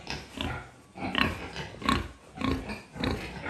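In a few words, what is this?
pig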